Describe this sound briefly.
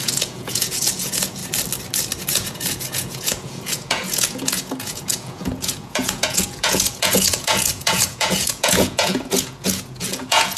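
Knife scraping the scales off a whole hilsa fish in a stainless steel sink.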